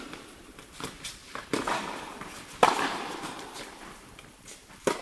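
Tennis ball being struck and bouncing during a rally on an indoor court: a few sharp pops of racket and ball, the loudest about two and a half seconds in, each with a short echo from the hall, over a steady background hiss.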